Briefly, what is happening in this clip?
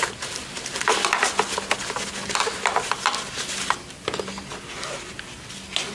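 Seatbelt webbing rustling and sliding against the plastic shell of a child car seat as it is fed through the belt path, with irregular sharp plastic clicks and knocks scattered throughout.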